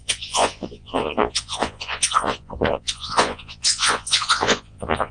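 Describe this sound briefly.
Close-up biting and chewing of fresh lemon slices: quick, irregular, wet crunches and squelches of rind and pulp.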